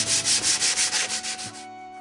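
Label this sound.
hand sanding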